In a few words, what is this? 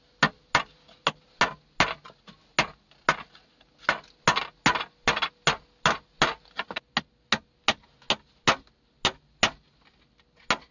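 strikes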